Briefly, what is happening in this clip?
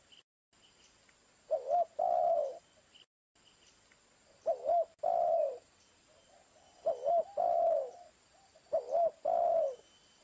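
Spotted dove cooing.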